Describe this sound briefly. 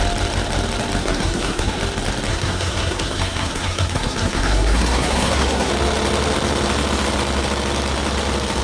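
Miniature Harley-Davidson V-twin replica engine running steadily on hydrogen made by water electrolysis, firing rapidly while it drives a small DC generator by belt.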